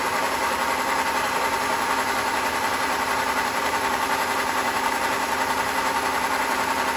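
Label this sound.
sawmill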